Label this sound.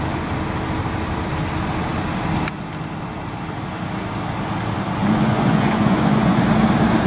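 truck engine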